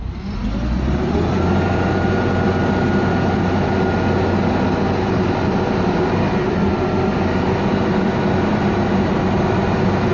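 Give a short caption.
Forklift's Nissan K25 four-cylinder engine idling.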